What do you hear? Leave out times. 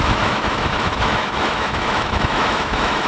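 Ship's engine-room machinery noise: a steady, even rush of sound with an uneven low rumble beneath it.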